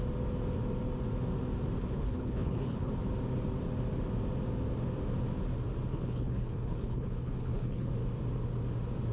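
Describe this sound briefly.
Ford Fiesta ST's 1.5-litre turbocharged three-cylinder engine and tyre roar, heard from inside the cabin while cruising at steady autobahn speed.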